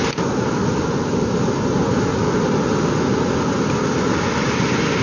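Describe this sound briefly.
Ocean surf washing onto the beach in a steady rush, with wind on the microphone.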